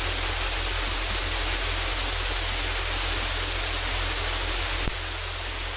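Loud steady low electrical hum with hiss, from the livecam's audio line. A sharp click about five seconds in, where the recording cuts, after which the hum and hiss carry on slightly quieter.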